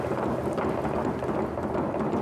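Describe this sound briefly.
Wood fire burning in an open clay hearth, crackling and popping steadily over a low rumble of flames.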